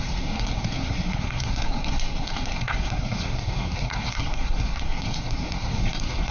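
Irregular crackling pops and snaps over a low, steady rumble, with two sharper snaps about three and four seconds in.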